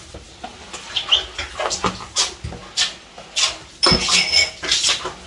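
Broom being swept over a hard floor: irregular brushing strokes and light knocks, with a short high squeak about three and a half seconds in.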